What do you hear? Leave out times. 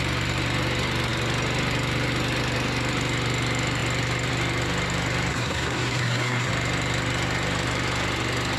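Small petrol engine running steadily, driving a sugarcane juice press.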